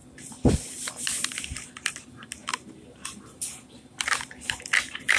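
A dog chewing and crunching on a torn white object in its mouth: a run of short, sharp crackling clicks, loudest near the end. A single low thump about two-thirds of a second in.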